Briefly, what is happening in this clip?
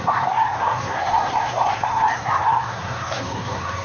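Voices talking at a market stall, over a steady low rumble.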